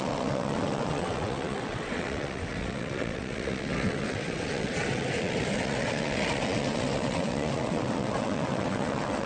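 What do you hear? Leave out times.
Ocean surf.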